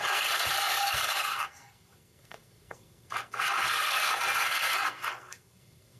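Electric starter cranking a 1974 Kawasaki KZ400's parallel-twin engine for a compression test, in two bursts of about a second and a half each, stopping abruptly. The compression reads low, about 50 psi where about 100 is expected, which the owner puts down to a head gasket leaking between the cylinders.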